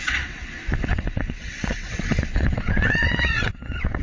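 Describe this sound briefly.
Log flume boat running along its water chute, knocking and rattling over a low rumble of water and wind.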